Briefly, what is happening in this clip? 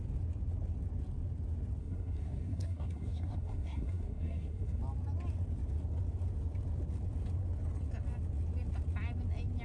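Steady low rumble of a vehicle driving along a rough, dusty unpaved road, the noise even and unbroken.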